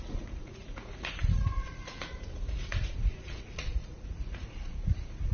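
Craft paper being folded and creased by hand, with scattered soft crackles of the paper and a few dull thumps as the hands press the folds flat against the hard floor.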